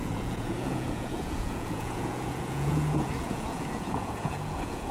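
Maruti Gypsy 4x4's engine running as it drives through a shallow river, water churning around its wheels, with wind on the microphone. The engine note rises briefly about three seconds in.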